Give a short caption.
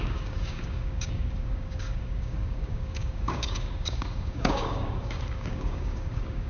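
Tennis balls struck by racquets and bouncing on an indoor hard court, as sharp irregular pops with gaps between points, echoing in the hall. A steady low hum runs beneath.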